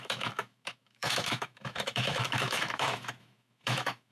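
Typing on a computer keyboard: a quick run of sharp keystrokes, thickest from about a second in to about three seconds, with one last keystroke near the end.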